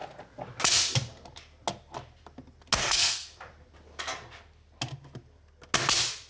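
Pneumatic nail gun tacking trim molding to a ceiling: three sharp shots about three seconds apart, each followed by a short hiss of air, with lighter clicks in between.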